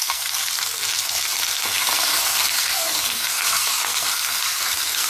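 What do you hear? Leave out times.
Masala-coated pomfret on a banana leaf frying without oil on a hot griddle (tawa), with a steady sizzle and fine crackle.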